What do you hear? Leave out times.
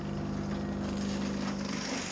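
Heavy machinery at work: a grapple-saw crane rig's engine revving up and down again and again.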